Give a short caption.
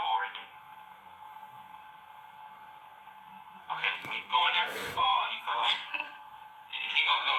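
People talking.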